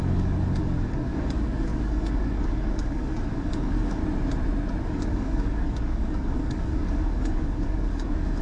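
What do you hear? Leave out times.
Car driving at a steady road speed, heard from inside the cabin: a continuous low rumble of tyres and engine with a faint hum that comes and goes.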